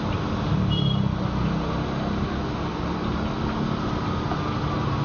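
Deep-frying in a large aluminium wok over an LPG gas burner: a steady rumbling hiss of bubbling oil and burner flame as battered banana pieces cook. A brief high ring sounds about half a second in.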